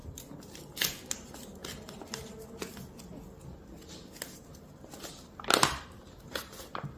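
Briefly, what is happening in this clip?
Paper bag of bread mix being torn open and handled.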